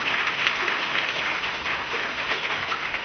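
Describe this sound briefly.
Theatre audience applauding.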